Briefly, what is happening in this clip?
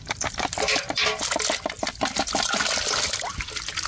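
Water sloshing and splashing in a metal basin as a hand swishes and rubs turkey bones through turmeric water to wash them.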